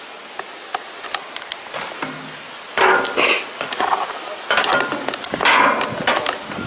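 Footsteps going down a steel staircase with checker-plate treads. After a quiet start with a few light clicks, heavier metallic steps land about every half second to second from about three seconds in.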